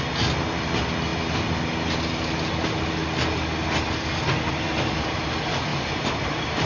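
Open freight wagons of a long train rolling slowly past: a steady rumble with irregular sharp wheel clicks over the rail joints, about one or two a second.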